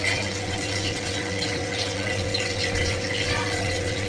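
Water pouring and splashing steadily into a fish tank, over the steady hum of a tank pump.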